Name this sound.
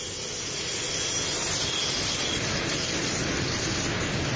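freight train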